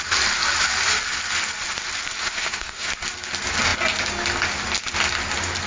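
Dried rice-flour leaf pitha sizzling and crackling as they puff up in very hot oil in a frying pan. There is one sharp click near the end.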